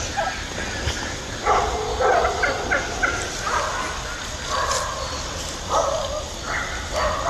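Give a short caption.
A series of short animal calls at irregular intervals.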